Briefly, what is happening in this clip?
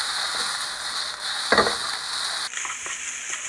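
Fried rice with noodles sizzling in a non-stick wok as a wooden spatula stirs and tosses it.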